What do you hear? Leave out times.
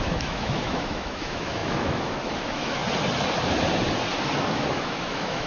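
Small sea waves washing onto the shore.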